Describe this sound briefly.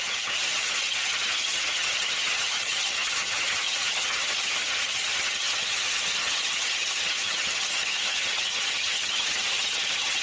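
Chicken pieces frying in oil and spiced masala in a pan.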